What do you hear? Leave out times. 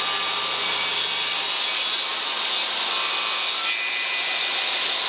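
DeWalt DW745S 10-inch jobsite table saw, its 15-amp motor running at full speed while the 24-tooth blade rips a 1x4 maple board lengthwise.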